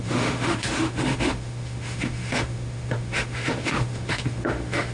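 A kitchen knife cutting through the rind and flesh of a watermelon quarter, making a series of crisp crunching cuts. The blade knocks on the cutting board, most sharply just after the start.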